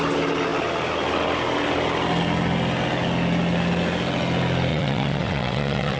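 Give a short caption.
Boat engines running as a loaded sand barge is pushed through a river sluice gate, over the rush of churning water.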